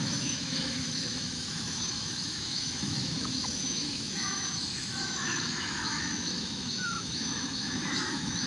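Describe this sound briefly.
Forest ambience: a steady high insect drone.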